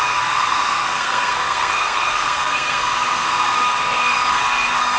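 Handheld hair dryer running steadily on high: an even rush of air with a steady whine in it.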